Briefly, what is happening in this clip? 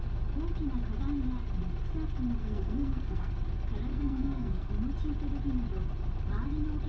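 Inside an Isuzu PJ-LV234N1 city bus on the move: the diesel engine and road give a steady low drone.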